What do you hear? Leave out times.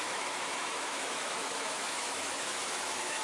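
Steady rushing noise of a dive boat under way: the engine running and the wake water churning at the stern.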